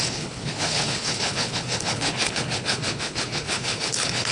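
Loose horticultural grit ballast sliding and trickling down a tilted wooden track tray: a dense rattle of many small clicks over a hiss, growing louder near the end.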